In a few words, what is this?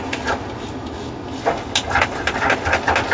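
whisking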